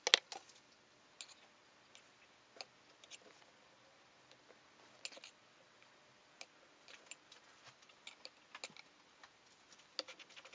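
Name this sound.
tweezers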